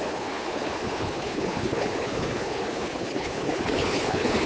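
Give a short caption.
Surf washing onto a sandy beach.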